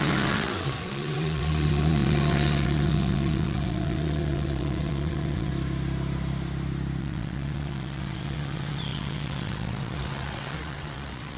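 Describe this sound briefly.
A motor vehicle's engine running.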